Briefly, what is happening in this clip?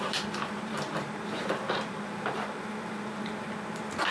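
Handling of a wire-and-plastic-plug power adapter: scattered small clicks and rustles of wires and connectors.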